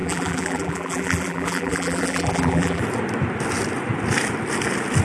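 Clear plastic packaging rustling and crinkling as a child's wristwatch is worked out of its bag by hand, over a steady background hum.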